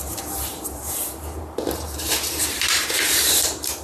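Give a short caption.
A sheet of white paper being slid, folded and pressed flat by hand on a wooden table: rustling and sliding, broken by a few short, sharp crackles.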